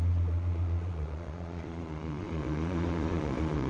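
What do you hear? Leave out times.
Steady loud low drone of ship engine-room machinery, heard from inside the cylinder liner of a main engine that is stopped for overhaul.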